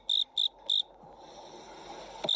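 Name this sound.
kinetic sand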